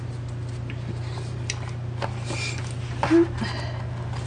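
Soft rustling and light clicks from a DVD box set's binder-style packaging and disc sleeves being handled, over a steady low hum.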